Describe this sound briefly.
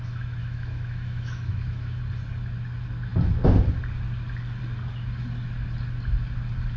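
Steady low hum with a faint hiss.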